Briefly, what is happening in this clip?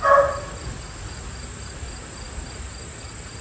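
Insects trilling steadily at a high pitch.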